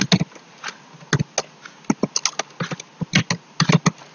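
Typing on a computer keyboard: irregular quick runs of keystrokes with short pauses between them.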